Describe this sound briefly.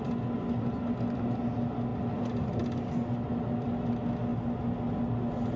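Electric limited express train running at speed, heard from inside the passenger car: a steady rumble of wheels on rail with an even hum that holds unchanged throughout.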